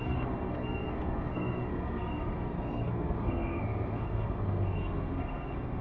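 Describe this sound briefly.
JCB Fastrac 3230 Xtra tractor engine and drivetrain heard from inside the cab, easing off as it slows.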